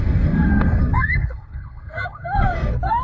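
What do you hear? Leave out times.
A rider's high-pitched screams on the Slingshot reverse-bungee ride at launch.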